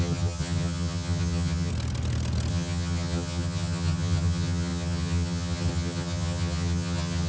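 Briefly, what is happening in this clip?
Rolls-Royce Merlin 22 V12 aero engine ground-running with its propeller turning: a steady low-speed run.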